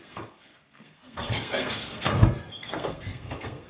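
Blacksmith's coal forge reheating the steel: a steady rush of air from the bellows starts about a second in, with irregular knocks of iron, the loudest in the middle.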